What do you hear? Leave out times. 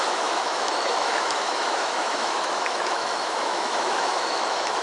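Steady rush of a flooded creek's running water.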